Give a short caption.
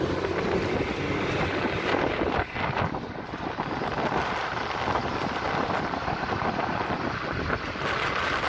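A bus driving along a road, heard from an open window: a steady mix of engine and tyre noise with wind on the microphone.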